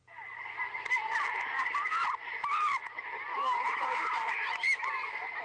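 Several high voices shouting and squealing over one another, with scattered knocks and clicks.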